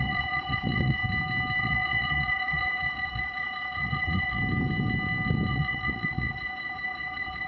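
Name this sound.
crossing bell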